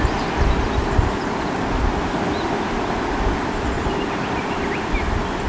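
Outdoor ambience: irregular low thumps of footsteps and wind rumbling on the microphone, with faint bird chirps now and then.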